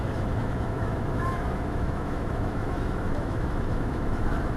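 Engine of a Mercedes-Benz Citaro G C2 articulated city bus idling at a standstill: a steady low rumble.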